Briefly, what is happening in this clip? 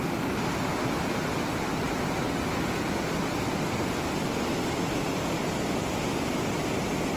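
Mountain creek rushing in whitewater cascades over boulders.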